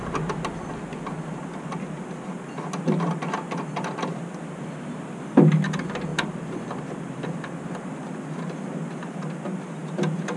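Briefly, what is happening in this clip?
Ratchet with a long extension clicking in short spells as the taillight's two mounting screws are driven in.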